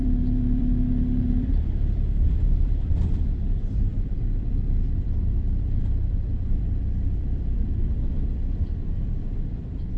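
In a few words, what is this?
bus engine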